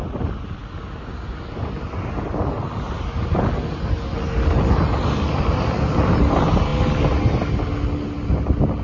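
Wind buffeting the microphone, a gusty low rumble that swells and fades. From about halfway through, a faint steady engine drone sits beneath it.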